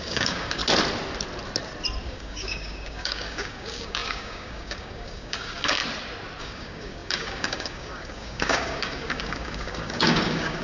Five or six kids skateboarding.